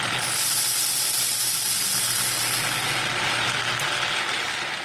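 Metal lathe running through a final cutting pass on a round stuffing-box workpiece: a steady motor drone with a high cutting hiss for roughly the first three seconds. A sharp click comes near the end, and the sound begins to die away.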